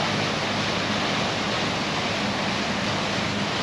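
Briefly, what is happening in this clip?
Steady rush of water and wind on the bow of the Garinko-go icebreaker sightseeing ship under way, over a low steady drone from the ship's engine.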